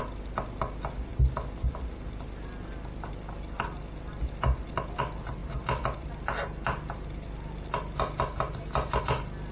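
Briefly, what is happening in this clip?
Kitchen knife slicing garlic cloves on a plastic cutting board.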